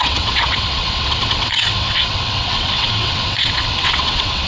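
Metal hand trowel scraping and digging soil off a buried stone grave marker: a handful of short, irregular scrapes.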